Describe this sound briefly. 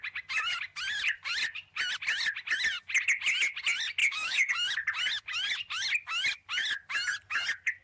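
Yellow-vented bulbuls (trucuk) chattering noisily, a dense, overlapping stream of bubbly chirps and whistles with a few short breaks. It is a lure-call recording, played to draw in wild bulbuls.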